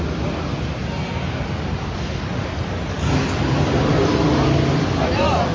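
Indistinct voices of a crowd over a steady low rumble. About three seconds in, a deeper steady hum with a few held tones grows louder beneath it.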